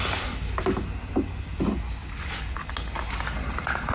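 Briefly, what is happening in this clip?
Scattered clicks and taps of hard plastic as a Samsung Galaxy Z Flip 4 in its shell case is handled and pressed into a plastic belt-clip holster.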